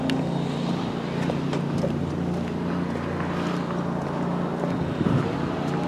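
Steady low motor hum, with wind blowing on the microphone.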